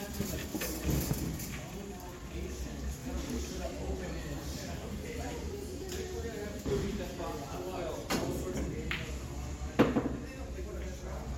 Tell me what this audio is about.
Soundscapes > Indoors
AMBSprt-Samsung Galaxy Smartphone, MCU Billiards Ambience, Break Shots, Teenage Boys Walla Nicholas Judy TDC
Billiards ambience with break shots and teenage boys walla.
teenage, ambience, boys, walla, break-shot, billiards